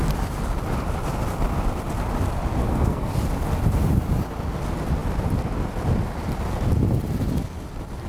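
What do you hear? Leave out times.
Wind buffeting the microphone, an uneven low rumble, with road traffic on the street.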